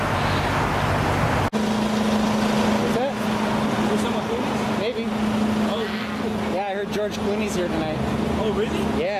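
Car engine and traffic noise from a drive-through line, cut off abruptly about one and a half seconds in. Then indistinct voices over a steady low hum.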